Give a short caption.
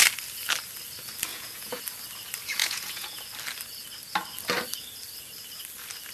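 Crickets chirping steadily in a fast pulsing trill in the background.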